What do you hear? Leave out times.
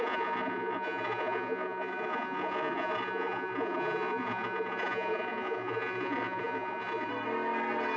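Full peal of four Grassmayr church bells, tuned B-flat, E-flat, G-flat and A-flat, swinging together, their overlapping strokes making a continuous ringing: the plenum that calls the faithful to mass.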